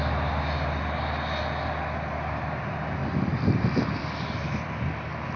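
Highway traffic: a truck's engine and tyre noise fading as it drives away, leaving a steady drone of road traffic. A few brief low rumbles come about three to four seconds in, and the sound cuts off suddenly just before the end.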